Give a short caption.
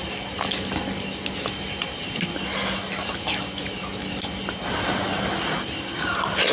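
Close-up eating sounds of a person slurping noodles and chewing seblak, a spicy Indonesian noodle soup.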